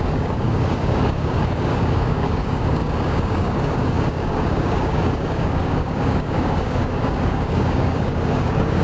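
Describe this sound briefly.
An Indian Springfield Dark Horse's 111 cu in (1,811 cc) Thunder Stroke V-twin runs steadily at highway speed, under wind rushing over the handlebar-mounted camera and tyre noise from broken pavement.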